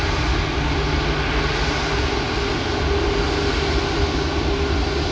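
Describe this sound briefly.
Airbus A340-600's four Rolls-Royce Trent 500 turbofans at taxi power: a steady jet whine over a low rumble, growing slowly louder as the airliner rolls past.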